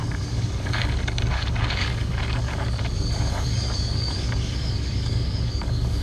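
A vehicle engine running steadily, with scattered knocks and rustling about half a second in and a faint, wavering high-pitched whine from about halfway through.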